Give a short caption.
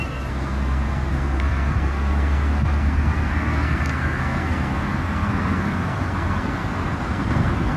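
Wind on the microphone: a low rumble over a steady outdoor hiss.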